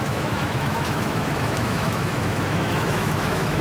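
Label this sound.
egg whisking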